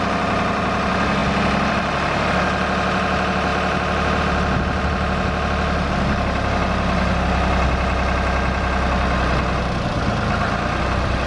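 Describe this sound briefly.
Manitou MC 40 rough-terrain forklift's diesel engine running.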